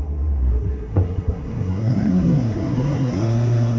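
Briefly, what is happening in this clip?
Jeep engine running under load, pulling a stuck pickup out of soft beach sand on a kinetic rope. The engine note rises and falls as the throttle changes, with two brief dips in level.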